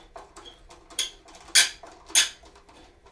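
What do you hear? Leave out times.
A screwdriver with a Torx bit working a screw out of a Snapper rider's dash panel: a run of light ticks and scrapes with several sharp clicks.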